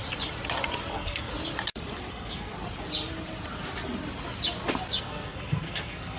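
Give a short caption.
Eating sounds: sharp clicks of cockle shells being handled and pulled open, with lip smacks, over birds calling in the background.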